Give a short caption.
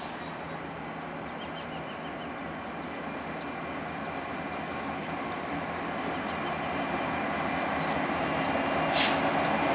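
Diesel freight locomotives approaching: a CN EMD SD75I leading an EMD SD40-2 and a GE C40-8W. Their engine rumble grows steadily louder as they near.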